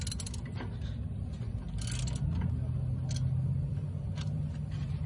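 Hand ratchet clicking in several short bursts, then single clicks, as it loosens a brake caliper bracket bolt. A steady low hum runs underneath.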